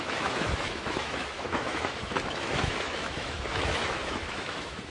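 Tall leafy plants rustling and swishing close to the microphone as someone pushes through them, with many short crackles of leaves and stalks.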